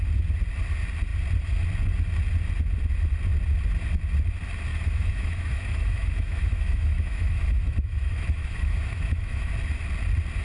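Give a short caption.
Toyota Tacoma pickup driving fast along a sandy dirt trail.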